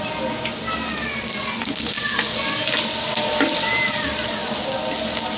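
Breadcrumb-coated potato kababs sizzling as they shallow-fry in mustard oil, with scattered crackles. A few light clicks come from the fork and knife as one kabab is turned over.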